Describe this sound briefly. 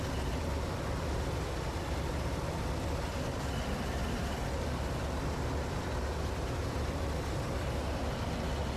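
Massey Ferguson 86 combine harvester running steadily under load while cutting wheat, heard from the driver's seat in the cab. Its engine and machinery make a continuous loud, low drone that does not change.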